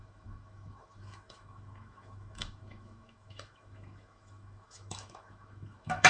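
Scissors snipping open a paper-and-foil nicotine patch packet, with scattered small clicks and crinkles of the packaging, then a louder half-second rustle of the packet near the end.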